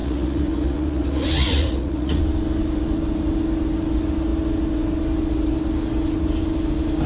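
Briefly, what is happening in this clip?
Okuma LB3000 EX II CNC lathe with its built-in ARMROID robot arm running: a steady machine hum over a low rumble.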